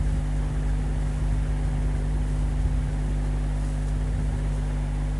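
Steady low hum with a faint hiss around a lit gas burner as oil heats in a steel pan, with a short click near the end.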